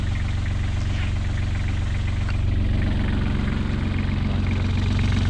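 Beta Marine 28 hp three-cylinder marine diesel idling steadily at tick over, warmed up. It gets a little louder about halfway through.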